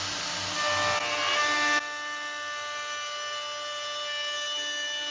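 Half-horsepower handheld router running and cutting along the edge of an aluminum plate, with the bit set too deep. The cut is louder and rougher for about the first two seconds, then the router settles into a steady high-pitched whine.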